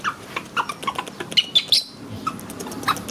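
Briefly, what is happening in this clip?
Baby macaques giving many short, high-pitched squeaks and calls, scattered irregularly, as they wrestle in play.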